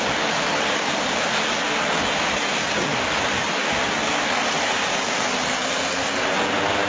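Small propeller plane's engines running on the ground: a steady roar, with a humming engine tone growing clearer near the end.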